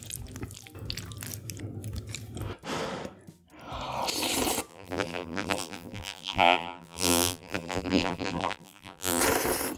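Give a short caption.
Close-miked eating of spicy chicken kalguksu: wet slurping of noodles in broth and chewing, with several louder slurps spread through.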